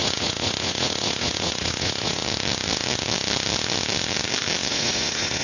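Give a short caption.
A KUKA welding robot's MIG torch striking an arc on a steel truss.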